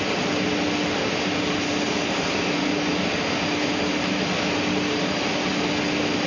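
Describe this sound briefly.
Beam saw running during its trimming cycle, its saw motors spinning: a loud, steady, even noise with a constant hum.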